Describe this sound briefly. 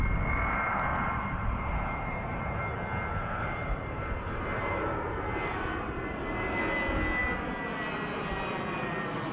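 Twin-engine jet airliner climbing out overhead: a loud, steady jet engine roar with a high fan whine running through it.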